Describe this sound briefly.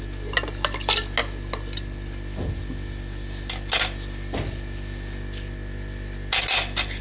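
Kitchen handwork: scattered clinks, taps and knife clicks as garlic is peeled and cut with a small knife over china bowls and plates.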